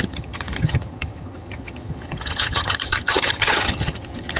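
Foil trading-card pack wrapper crinkling and tearing as it is opened by hand, in irregular crackles that are loudest about two and a half to three and a half seconds in.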